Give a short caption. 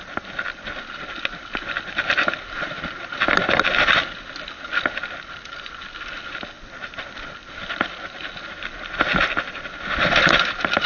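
Mountain bike rolling fast over a dirt trail, picked up by a chest-mounted action camera: a constant rattle of tyres and bike parts over the ground.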